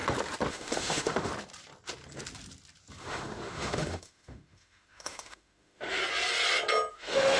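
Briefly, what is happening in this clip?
Irregular knocking, clatter and rustling as a portable sawmill head and its parts are unpacked: metal parts bumping and cardboard and plastic wrapping being handled, in stop-start bursts.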